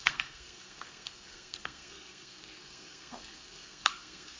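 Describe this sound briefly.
Scattered sharp plastic clicks and light rattles of a Beyblade spinning top being fitted and twisted onto its launcher.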